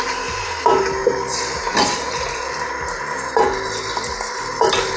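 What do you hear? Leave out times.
Chicken pieces sizzling as they go into hot olive oil and ghee in a stainless steel pot, being seared.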